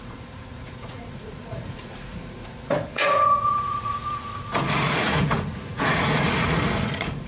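Bead chain of a clutch-operated roller shade being pulled through the clutch, rolling the shade, in two spells of rapid rattling. Just before them comes a sharp knock with a short ringing tone.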